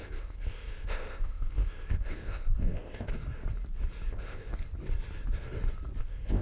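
A runner's footsteps at a steady pace, about three strides a second, over a constant low wind rumble on the microphone.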